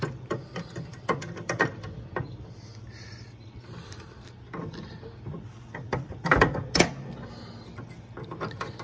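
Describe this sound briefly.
Metal clicks, scrapes and knocks of pliers working a rear deck pin out of its bracket on a Toro Wheel Horse 14-38 HXL mower deck.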